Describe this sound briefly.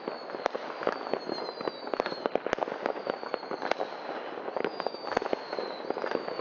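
New Year's midnight fireworks: a dense, continuous crackle of many bangs and firecrackers going off at once.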